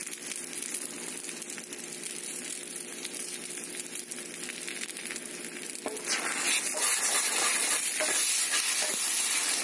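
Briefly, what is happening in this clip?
Eggs with onions frying in a cast iron skillet, sizzling steadily.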